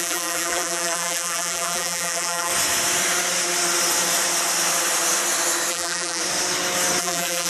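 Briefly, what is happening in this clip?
Several racing karts' two-stroke engines buzzing at high revs as a pack laps the circuit, their overlapping pitches rising and falling as they pass.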